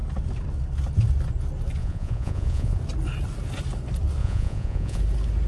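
Jeep Gladiator Rubicon driving on an off-road trail: a steady low rumble of engine and tyres, with a few faint knocks.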